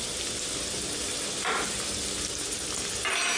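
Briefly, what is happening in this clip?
Sliced onions and green chillies frying in hot oil in a metal kadai, a steady sizzle.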